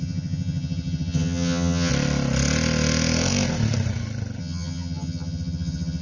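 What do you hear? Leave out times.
Yamaha dual-sport motorcycle engine running on a rough dirt trail, its note rising and falling with the throttle.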